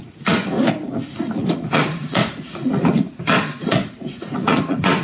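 Metal clicks and clacks from the horn engagement lever of an Edison Diamond Disc phonograph being worked back and forth by hand on its freshly oiled pivot, about five sharp clicks over a lighter rattle.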